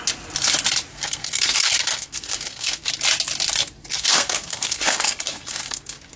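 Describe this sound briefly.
Foil wrappers of trading-card packs being crinkled and torn open, with cards being handled, as a dense run of rapid crackles and clicks. The footage is fast-forwarded, so the handling noise comes quickly.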